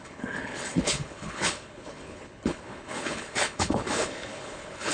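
Clear plastic film covering a greenhouse bed rustling and crinkling as it is handled, with scattered light crackles and a denser rustle near the end.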